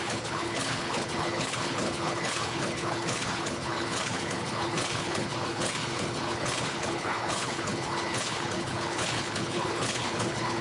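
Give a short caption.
Automatic horizontal sachet filling and packing machine running.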